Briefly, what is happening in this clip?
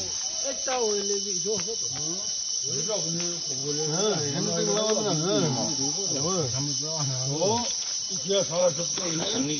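A steady, high-pitched chorus of insects such as crickets, with people talking indistinctly in the background.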